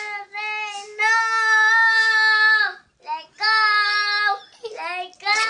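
A young girl singing, holding high notes mostly on one pitch in short phrases with brief gaps between them; the longest note is held for about a second and a half.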